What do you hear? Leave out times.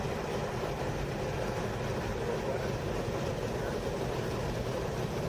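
A 2012 Audi A5's engine pulling at mid revs, heard inside the cabin over steady road and wind noise as the car laps a racetrack.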